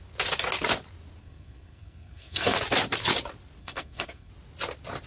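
Folded paper instruction leaflets rustling and crinkling as they are handled and unfolded: two longer rustles about a half and two and a half seconds in, then a few short crackles.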